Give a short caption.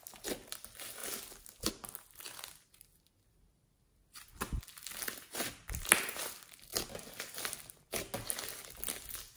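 Hands squeezing, stretching and poking a thick slime mixed with small foam beads, making sticky squelches and dense irregular clicks and pops. There are brief lulls between handfuls.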